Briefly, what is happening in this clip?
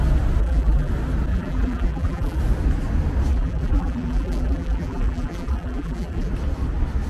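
Steady low rumble of road traffic from a nearby road.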